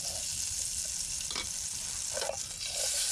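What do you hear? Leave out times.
Butter sizzling as it melts in a small camping pot over a gas stove, with a few light clicks of a utensil against the pot.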